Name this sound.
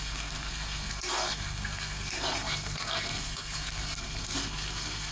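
stirring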